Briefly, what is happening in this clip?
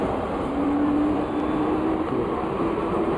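Mumbai suburban electric local train pulling away from the station and gathering speed.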